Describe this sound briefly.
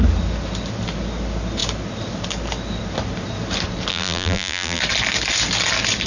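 A foil-wrapped baseball card pack being torn open.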